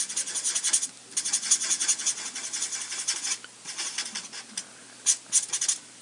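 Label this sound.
marker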